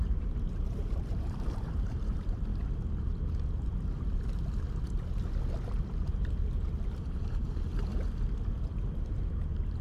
Rheinufer, Köln, Deutschland - ship traffic
late summer evening at the Rhein river bank, cargo ships passing, deep drones of the engines.
(LS5, Primo EM172)